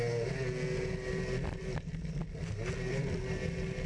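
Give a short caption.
Racing jet ski's engine heard from a camera mounted on the craft, running at high speed and revving up and dropping back again and again, with the rush of water spray.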